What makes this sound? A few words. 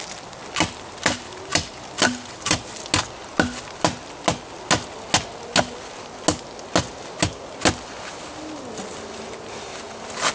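hatchet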